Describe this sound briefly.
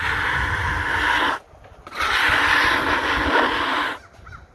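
Wide steel putty knife scraped along the freshly sawn face of a box elder slab.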